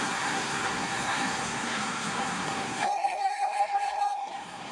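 Small saddle-tank steam locomotive: a steady rush of steam, then about three seconds in its whistle gives one steady high blast lasting about a second and a half.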